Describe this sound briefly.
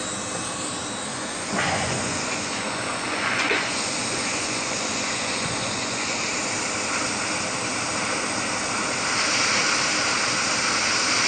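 Hot air rework station blowing a steady hiss of air onto the logic board to heat off the backlight LED driver chip.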